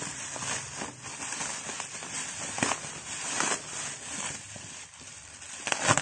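Black plastic packing and bubble wrap crinkling and crackling as hands pull and tear it open, in irregular bursts, with the loudest crackles near the end.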